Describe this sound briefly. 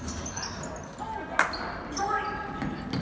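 Basketball dribbling and bouncing on a hardwood gym floor during play, with short sharp knocks scattered throughout, over indistinct voices of players and spectators echoing in the gym.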